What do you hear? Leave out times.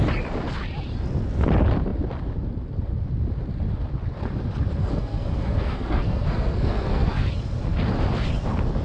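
Heavy wind buffeting a moving camera microphone, mixed with the scrape of a snowboard edge carving across firm, wind-packed snow.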